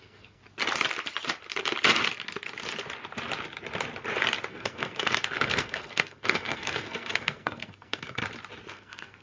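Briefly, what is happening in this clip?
Metallised plastic snack bag crinkling as it is opened and handled, in several loud bursts separated by quieter pauses.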